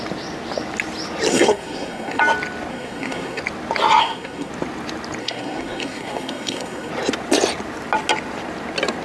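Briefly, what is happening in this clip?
Close-miked eating sounds: chewing and biting of noodle soup and dumplings, with scattered sharp clicks of utensils against a bowl.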